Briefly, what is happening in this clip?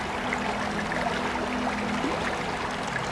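Shallow stream flowing over rocks and stones: a steady rush of running water.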